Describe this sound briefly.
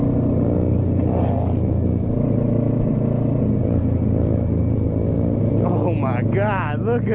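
Motorcycle engine running at a steady cruise, heard from the rider's seat, its pitch holding level with no revving.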